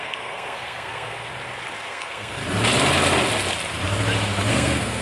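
Pickup truck driving over a railroad grade crossing: about two and a half seconds in, a loud rush of tyres and engine rises quickly, and the engine note then wavers up and down as the truck accelerates across. Before that, only a low steady rumble from the tractor-trailer moving off.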